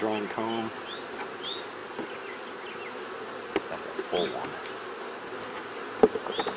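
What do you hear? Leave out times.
Honey bees buzzing in a steady hum over an open hive. Scattered sharp wooden clicks and knocks come through it as the hive frames are handled.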